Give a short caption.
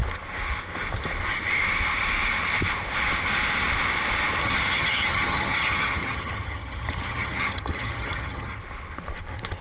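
Snowboard sliding through powder snow: a continuous swishing hiss that swells and fades with the turns, broken by occasional sharp knocks.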